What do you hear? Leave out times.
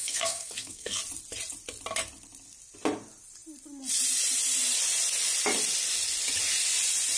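A metal spatula scraping and tapping in a wok with a little oil.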